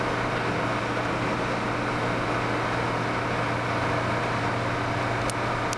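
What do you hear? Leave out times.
Budd R32 subway train pulling out of an underground station.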